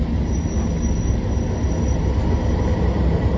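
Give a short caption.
Class 37 diesel locomotive 37075's English Electric V12 engine running with a steady low drone as it hauls the train, along with the rumble of the coaches on the track.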